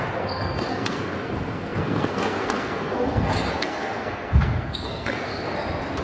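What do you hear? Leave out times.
Squash rally in a hall.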